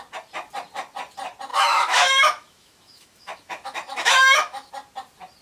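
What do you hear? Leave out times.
Chicken giving its alarm call over and over.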